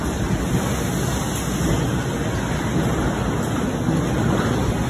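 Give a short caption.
Plastic sheet line running: a steady machine noise with no distinct beat or tone.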